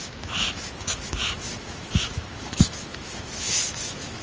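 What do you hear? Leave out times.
Graphite pencil scratching on sketchbook paper in a series of short, irregular strokes.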